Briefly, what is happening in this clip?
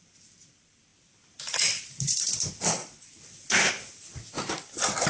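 Irregular clicks, taps and clatter of a screwdriver, screws and hard plastic engine parts being handled in an engine bay as a plastic part under the intake manifold is unscrewed and worked loose.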